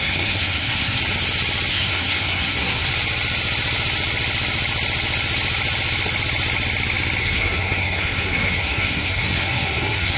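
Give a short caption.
Band sawmill running steadily as its blade rips a kapok log lengthwise into boards, a constant hiss of cutting over the low hum of the machine.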